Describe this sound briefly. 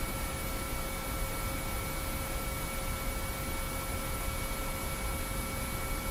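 Binaural-beat sine-wave tones, several pure pitches held perfectly steady, layered over a constant even hiss of noise.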